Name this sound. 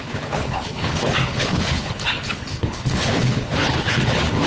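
dog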